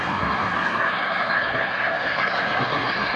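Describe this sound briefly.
Twin-engine widebody jet airliner with gear down on final approach, passing low overhead.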